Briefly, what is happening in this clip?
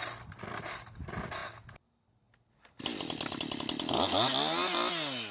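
A Homelite chainsaw's recoil starter yanked again and again without the engine catching, the sign of a saw that will not start.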